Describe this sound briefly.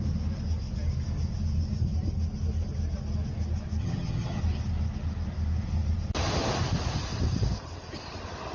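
Small waves washing onto a sand and pebble beach, with the voices of bathers in the background.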